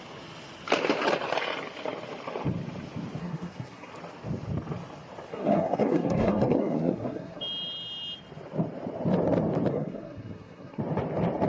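Thunder during a storm: four loud peals that crack and rumble a few seconds apart, with rain falling between them.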